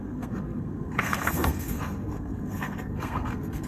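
Paperback picture book being opened: a faint rustle and scrape of the glossy cover and paper pages as they are bent back and turned, a little louder for a moment just over a second in.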